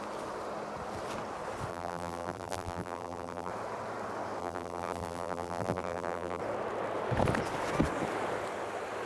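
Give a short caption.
Steady rush of a creek running.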